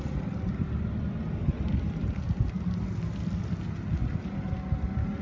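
Cat 2C5000 LP-gas forklift engine running as the forklift drives and turns on gravel, a steady low rumble with wind rumbling on the microphone. A faint whine comes in near the end.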